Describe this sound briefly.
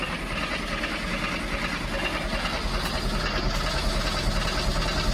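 VW Type 3's air-cooled flat-four engine on its first start attempt, heard at the tailpipe.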